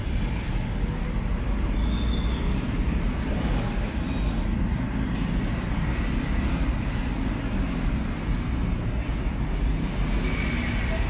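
Steady low rumble of background noise, with a faint high-pitched whine throughout.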